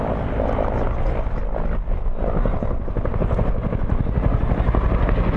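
Bell UH-1H Huey helicopters flying past, their two-bladed main rotors making a loud, rapid, steady chop.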